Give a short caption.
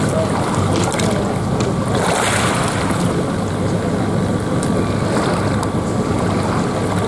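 Small sea waves washing on a pebble beach, with wind on the microphone; the wash swells a few times, briefly louder each time.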